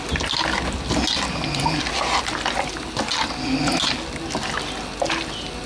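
Raw chicken pieces being mixed by hand in a bowl with salt and ginger-garlic paste: soft, wet squelches and slaps at irregular moments.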